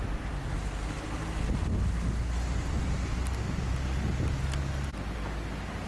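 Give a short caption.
Steady street traffic noise with wind rumbling on the microphone.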